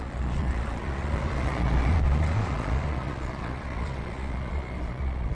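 A Rolls-Royce SUV pulling away and driving off across a parking lot, heard as a steady low rumble of engine and tyres. Wind buffets the phone's microphone throughout, and the sound swells briefly about halfway through.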